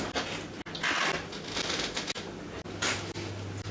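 Short rasping and rustling handling sounds as picture cards and a sentence strip are handled on a tabletop picture communication book, the loudest rasp about a second in and a shorter one near three seconds.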